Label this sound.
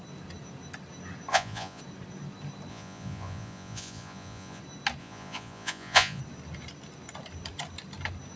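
screwdriver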